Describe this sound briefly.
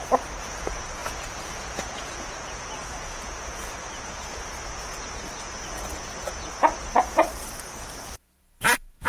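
Poultry calling: a quick run of about eight short calls.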